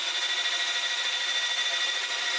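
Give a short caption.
Metal lathe running and turning the rim of a welded aluminium alloy wheel, with steady high ringing tones over the noise of the cut.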